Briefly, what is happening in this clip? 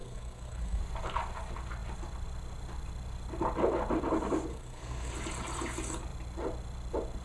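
Mouth sounds of wine tasting: several short sips and slurps of wine.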